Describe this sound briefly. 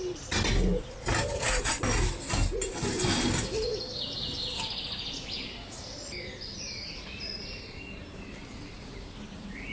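Rusty sheet-metal parts of an old camping stove clinking, scraping and rattling as the burner is taken apart.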